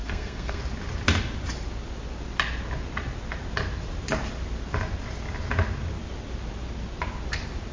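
A dozen or so irregular light clicks and taps of a screwdriver and small tools against a metal airsoft gearbox shell as its shell screws are backed out by hand.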